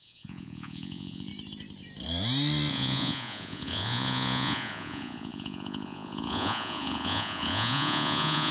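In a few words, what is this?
chainsaw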